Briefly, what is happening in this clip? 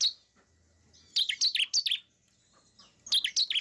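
Bar-winged prinia (ciblek) calling.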